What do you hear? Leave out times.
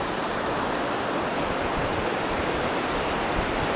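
Shallow surf washing over wet sand at the water's edge, a steady rushing hiss.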